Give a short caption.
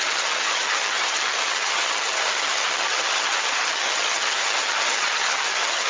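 Steady rushing water, an even hiss without rhythm.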